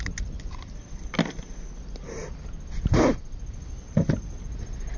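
Scattered clicks and knocks from gear being handled on a plastic kayak while a caught piranha is held, with a short voice-like sound about three seconds in and a faint steady high whine behind.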